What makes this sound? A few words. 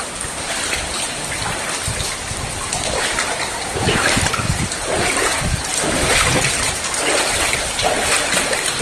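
rain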